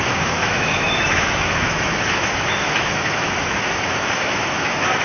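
Steady rain falling on leafy garden plants and a wet street.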